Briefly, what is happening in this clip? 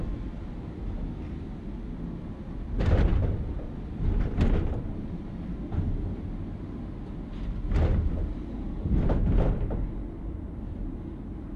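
Funicular car running uphill on its track.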